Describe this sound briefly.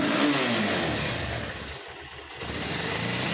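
Bajaj Pulsar 220F single-cylinder engine, just started, revved in repeated throttle blips that rise and fall.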